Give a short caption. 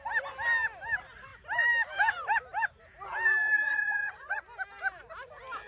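A group of people shouting, shrieking and laughing excitedly through a tug of war, many voices overlapping in short high calls.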